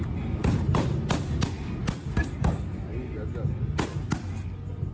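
Boxing gloves punching focus mitts: a flurry of six sharp smacks about a third of a second apart, then after a pause two more in quick succession.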